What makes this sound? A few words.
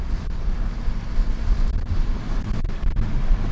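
boat engine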